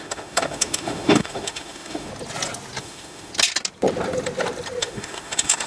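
Socket ratchet clicking briefly as the handlebar clamp bolts are backed out, then faint metallic clicks and taps of the loosened bolts and clamp being handled, with a louder clatter about three and a half seconds in and a few sharp clicks near the end.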